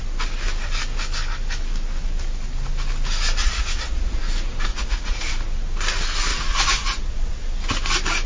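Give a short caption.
Irregular scratchy rubbing and rustling, many short strokes in quick succession, as hands press and shape a sawtail surgeonfish's skin stuffed with filler on a styrofoam board.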